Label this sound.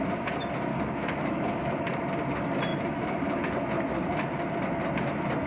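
jigger machine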